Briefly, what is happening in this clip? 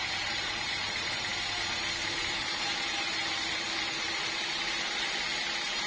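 Band sawmill running, its blade sawing through a squared teak log with a steady mechanical whine.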